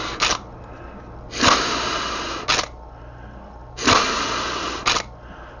Sound effects > Objects / House appliances
FOLYProp-Blue Snowball Microphone, CU Party Blowout, No Horn Nicholas Judy TDC
A party blowout without horn.
Blue-Snowball, Blue-brand, party, blowout, foley